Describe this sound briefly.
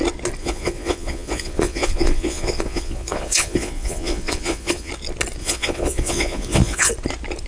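Close-miked biting and chewing of a grilled sub on panini-pressed cheese bread with a breaded chicken strip: crisp crunches and wet mouth sounds.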